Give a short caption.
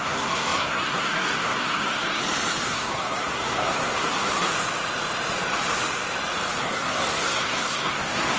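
Handheld gas torch burning with a steady hiss while its flame warms a drill chuck.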